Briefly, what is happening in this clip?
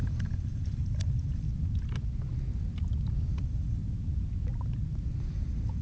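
Steady low rumble of water and wind around a kayak at sea.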